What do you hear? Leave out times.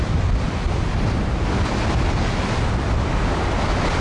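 Rough ocean surf breaking and washing over rocks: a continuous rush of water with several louder surges as waves crash.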